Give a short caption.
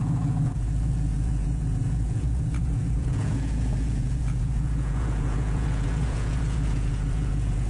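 2004 Pontiac GTO's 5.7-litre V8 idling with a steady, pulsing low rumble from its twin exhaust.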